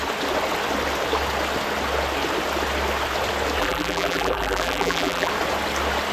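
A small rocky fell beck running steadily over stones, an even rush of flowing water.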